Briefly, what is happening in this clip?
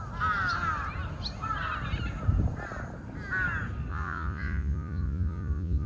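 Crows cawing over and over, several birds calling at once with short, overlapping caws, over a low steady rumble.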